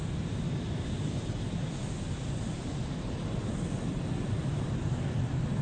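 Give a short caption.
Jet engines of an Avro Arrow Mk 1, its twin Pratt & Whitney J75 turbojets, running at high power as a steady deep roar.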